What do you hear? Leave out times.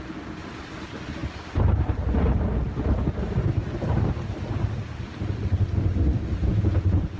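Close thunder in a tropical downpour.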